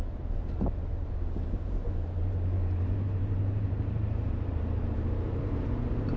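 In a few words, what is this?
car engine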